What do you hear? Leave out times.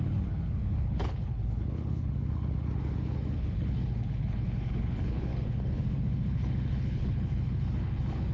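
Harley-Davidson V-twin motorcycle engine running steadily, heard close up from the rider's seat.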